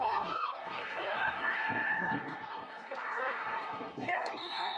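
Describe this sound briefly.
Several voices shouting and yelling over one another at a football game.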